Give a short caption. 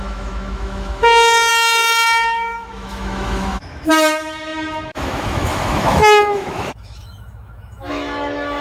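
A string of train horn blasts from several different trains, one after another: multi-note chord horns sounded in long and short blasts, one falling in pitch as the train passes.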